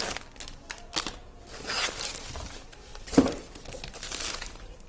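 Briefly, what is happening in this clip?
Packaging of a parcel of nail-art supplies crinkling and rustling as it is handled and torn open.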